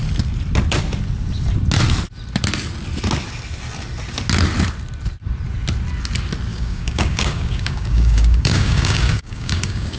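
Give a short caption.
Aggressive inline skates hitting and grinding a homemade wooden rail: repeated sharp wooden knocks and clacks as the skates land on and hop off the plank, between stretches of wheels rolling on pavement. The sound breaks off abruptly several times.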